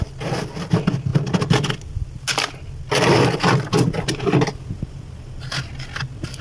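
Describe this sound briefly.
Freezer frost and ice crunching.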